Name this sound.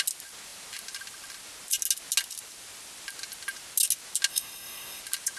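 aluminium tape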